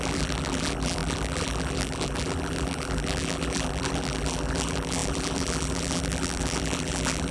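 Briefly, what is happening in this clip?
A freight train of tank wagons rolling past close by. The wheels rumble steadily and clatter over the rail joints without let-up.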